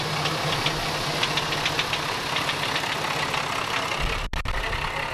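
Underfloor diesel engine of a Kanto Railway KiHa 310-series railcar idling with a steady low hum, heard close up from beside the car. A brief low thump comes about four seconds in.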